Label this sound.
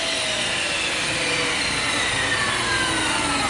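table saw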